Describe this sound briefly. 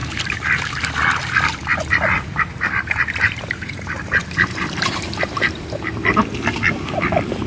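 Domestic ducks quacking on and off, many short calls overlapping.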